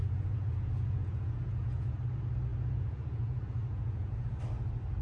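A steady low mechanical drone, with a faint brief sound near the end.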